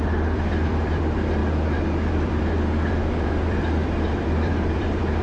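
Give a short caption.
Large inline diesel main engine of a river passenger launch running steadily, heard up close in its engine room: a loud, constant low drone.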